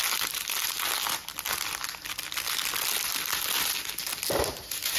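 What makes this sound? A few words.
plastic bag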